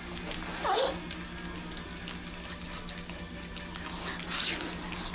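Small dogs playing on a bed: one short snort about a second in and a fainter, hissing huff about four and a half seconds in, over a low steady hum.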